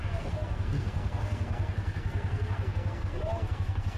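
Motorcycle engine idling close by, a steady rapid low pulsing that keeps an even beat, with faint voices in the background.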